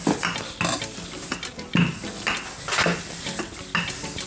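Wooden rolling pin knocking and rolling on a pastry board as dough is rolled out: about seven sharp knocks at an uneven pace, the loudest about two seconds in.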